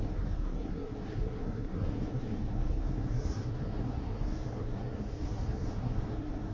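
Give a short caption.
Lorry cab interior: the engine and road noise as a steady low rumble while the truck rolls slowly.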